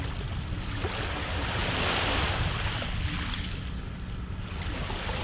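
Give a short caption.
Wind buffeting the microphone in a steady low rumble.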